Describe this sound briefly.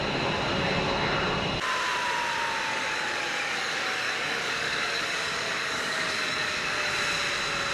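F-22 Raptor's twin turbofan jet engines running with a steady high-pitched whine over a broad rumble.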